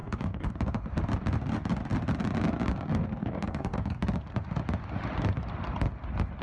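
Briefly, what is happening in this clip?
Large aerial fireworks display: shells bursting in a rapid, continuous barrage of overlapping bangs.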